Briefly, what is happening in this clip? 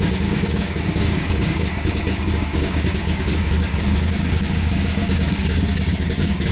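Chevrolet 496 cubic-inch big-block V8 idling steadily through a 3-inch exhaust.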